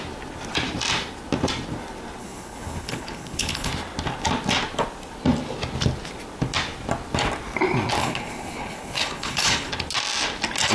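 Irregular small clicks and taps of a Hyper 212 CPU cooler's black backplate and its mounting pins as the pins are fitted into the backplate's slots by hand, the parts knocking against each other and the wooden table.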